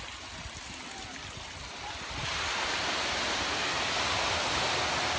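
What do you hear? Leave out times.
Water running down a small hillside stream, with a few soft knocks.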